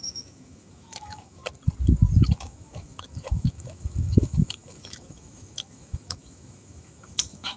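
A person chewing a mouthful of food, in two spells about one and a half and three and a half seconds in, with scattered small clicks between.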